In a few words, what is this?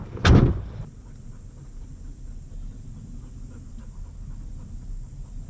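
thud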